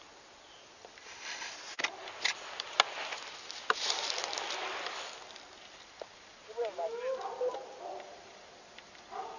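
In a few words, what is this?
dogs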